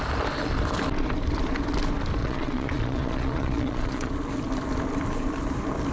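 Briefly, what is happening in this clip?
Wind buffeting the microphone and mountain-bike tyres rolling fast over a dirt and gravel forest track, with a steady low hum and scattered small clicks and rattles from bumps.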